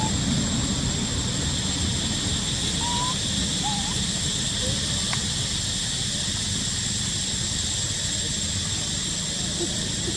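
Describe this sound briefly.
Outdoor ambience.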